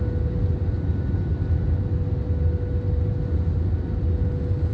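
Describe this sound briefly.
Steady cabin noise inside an Airbus A321 airliner: a loud low rumble of engines and airflow with a steady hum held at one pitch.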